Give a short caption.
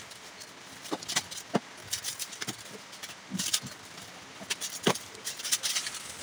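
Irregular clicks, knocks and clatters of shop goods being handled and set out on display shelves, with a few sharper knocks among them.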